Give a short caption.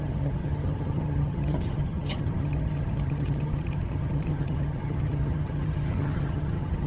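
Car driving on a road, heard from inside the cabin: a steady low rumble of engine and tyres, with a few short knocks from the front of the car. These knocks are the unexplained front-end noise being listened for.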